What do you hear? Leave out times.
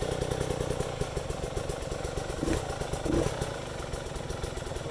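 Off-road dirt bike engine running at low revs as the rider works the bike up a rock step.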